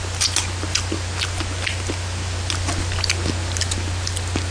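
Mouth sounds of eating fried chicken: wet smacks and clicks of chewing and finger-licking, scattered and most frequent in the first two seconds, over a steady low hum.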